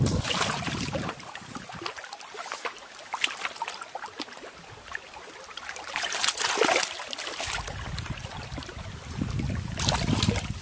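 Water splashing in several bursts as a hooked fish thrashes in shallow water at the shoreline, loudest about six and a half seconds in. Wind rumbles on the microphone at the start and again near the end.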